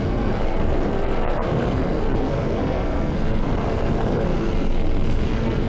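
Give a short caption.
Wind rushing over the onboard microphone of a radio-controlled airplane in flight, with the faint whine of its motor and propeller underneath.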